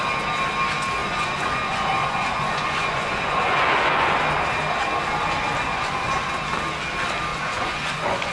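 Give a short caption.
Sapporo subway Tozai Line train standing at the platform with its doors open, giving a steady hum with several high steady whines from its onboard equipment.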